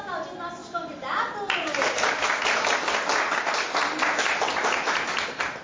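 A small group clapping, starting about one and a half seconds in and going on for about four seconds, after a few voices calling out.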